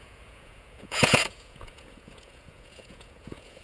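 Airsoft M4-style electric replica rifle (AEG) firing a short burst of about four rapid shots, about a second in.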